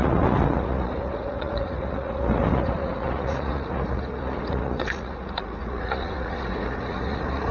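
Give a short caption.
Street traffic heard from a bicycle's handlebar camera.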